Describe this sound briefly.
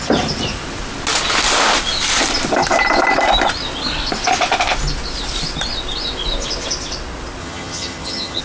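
Kitchen handling sounds: a spoon and glass jars being handled, with scattered clinks and scrapes against glass and a steel bowl, and birds chirping now and then in the background.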